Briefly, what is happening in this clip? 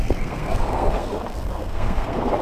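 Knocks, bumps and footsteps of people moving and handling gear on a fiberglass bass boat's deck.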